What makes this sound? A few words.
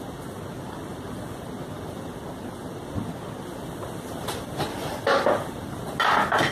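object handling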